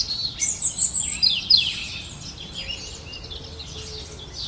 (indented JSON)
{
  "title": "R. Joaquim Belchior, Maceira, Portugal - Early morning on a cold day.",
  "date": "2022-01-12 09:00:00",
  "description": "Tech: Tascam DR-40X + Clippy XLR EM272, Matched Stereo Pair",
  "latitude": "39.17",
  "longitude": "-9.34",
  "altitude": "13",
  "timezone": "Europe/Lisbon"
}